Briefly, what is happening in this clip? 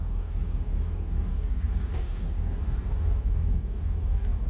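Twin 7.4-litre (454 cubic inch) big-block V8 MerCruiser inboard engines of a Sea Ray 330 Sundancer running under way, a steady deep rumble.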